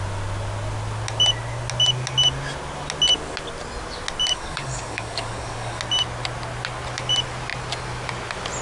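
About eight short high beeps from a small toy-grade FPV transmitter, spaced irregularly and each with a button click, as its buttons and switches are pressed. A low steady hum runs underneath, rising in pitch about two and a half seconds in and dropping back about two seconds later.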